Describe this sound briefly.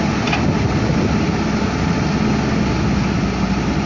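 Diesel engine of a JCB tracked excavator running steadily.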